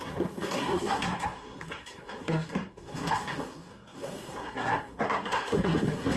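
Tools being handled and rummaged through: irregular rustling and clattering with scattered clicks, a sharper knock about two and a half seconds in and another near the end.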